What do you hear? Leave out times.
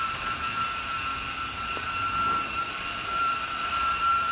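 A car-wash machine's electric motor running with a steady high-pitched whine over an even hiss.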